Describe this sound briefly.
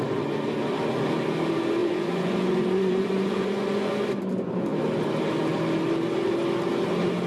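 Opel Astra H OPC's turbocharged 2.0-litre four-cylinder engine heard from inside the cabin, pulling hard with its pitch climbing in stretches, broken by several brief dips as the driver shifts up or lifts. Later the car slows for a corner, with tyre and wind noise underneath throughout.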